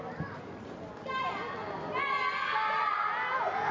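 High-pitched young voices shouting and cheering from the sidelines: a short call about a second in, then louder, longer shouting from about two seconds on.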